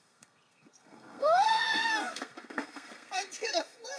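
A person's long high yell about one and a half seconds in, rising and then falling in pitch, followed by short broken voice sounds.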